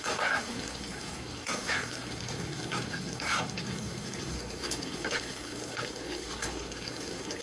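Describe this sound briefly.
Spoon stirring and scraping a simmering cream sauce in a skillet as the spinach wilts, with a faint sizzle from the pan.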